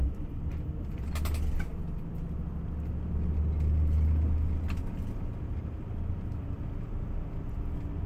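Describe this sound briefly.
Motor vehicle running with a steady low rumble, with a few short knocks now and then.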